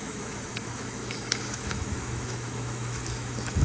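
Plastic blister pack of a small toy figure being handled, with a few faint crinkles and clicks over a steady low hum and hiss.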